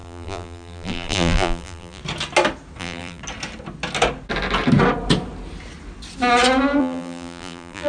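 A front door being unlocked and opened by hand: a series of sharp clicks and knocks from the peephole cover, lock and handle. A short voice is heard about six seconds in.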